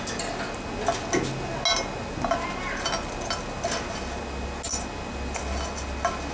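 Irregular sharp clicks and clinks of an African grey parrot's beak against a stainless steel bowl as it rummages in it, loudest about one and a half seconds in and a quick double click about four and a half seconds in.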